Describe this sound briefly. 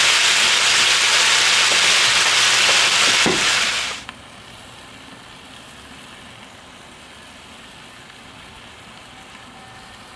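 Onion, tomato and lamb pieces sizzling loudly in hot oil and rendered lamb fat in a cast iron skillet, with a few light clicks.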